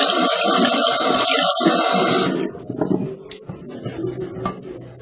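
Bathroom tap running into the sink during handwashing, shut off about two and a half seconds in; afterwards only faint small knocks and rustles.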